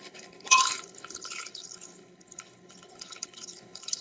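Engine oil dripping and splattering as the plastic cartridge oil filter housing is unscrewed by hand and pulled off the engine, with one brief sharp noise about half a second in and small taps and drips after it.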